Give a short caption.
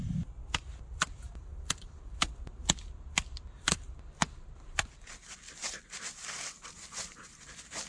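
Stick fire crackling.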